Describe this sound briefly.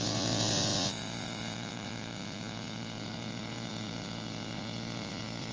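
A 9 hp walk-behind power tiller's engine running steadily, with its rotavator tines churning the soil.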